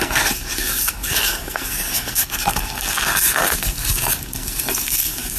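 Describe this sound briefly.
Unboxing: a cardboard box being opened and handled, with the crinkling of the thin wrapper around an Anker power bank as it is lifted out.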